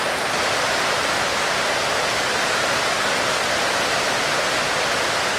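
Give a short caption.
Heavy rain pouring steadily, a dense, even hiss that does not change.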